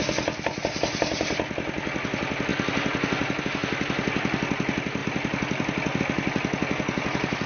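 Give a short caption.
Large homemade circular saw bench ripping a teak log lengthwise. The engine that drives it runs steadily with a rapid pulsing beat under the hiss of the blade cutting through the wood, which rises and falls as the cut goes on.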